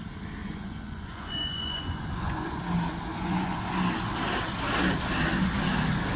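Large coach bus driving past at close range, its engine running with a low rumble that grows louder from about two seconds in. A brief high beep sounds about one and a half seconds in.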